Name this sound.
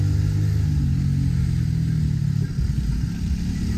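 buggy engine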